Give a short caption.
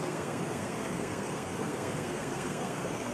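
River water rushing steadily over rock cascades and a small waterfall into a pool, as a continuous sound of white water close to the microphone.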